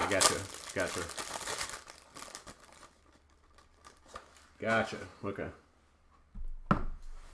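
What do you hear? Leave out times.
Thin plastic wrapping crinkling and being torn in two long spells.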